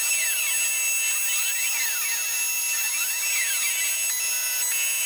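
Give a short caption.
CNC-converted Sieg mini mill running: a steady motor whine from the spindle, with stepper-motor whines rising and falling in pitch over and over as the table axes speed up and slow down.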